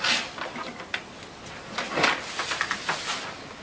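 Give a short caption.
A laptop and its power cord and power brick being handled while the cord is plugged in: scattered clicks, knocks and rustling of cable and plastic.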